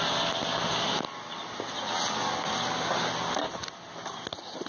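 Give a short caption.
Handling and movement noise as a handheld camera is carried.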